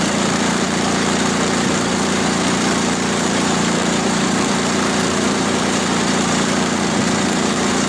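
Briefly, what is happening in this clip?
Miller Bobcat 250 NT welder/generator's 20 hp engine, its carburetor freshly cleaned, starting and running.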